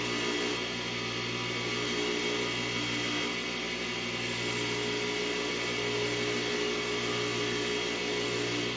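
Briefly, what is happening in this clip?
Bench motor running a steel wire wheel that scrubs annealing fire scale off a brass trombone brace tube, with a steady hum. After a sudden break to near silence, another bench polishing wheel runs with a steady hum and hiss as the tube is worked against it.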